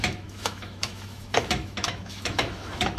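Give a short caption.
A kitchen utensil clinking, knocking and scraping against a cooking pot as the stew is worked, in irregular clicks. A steady low hum runs underneath.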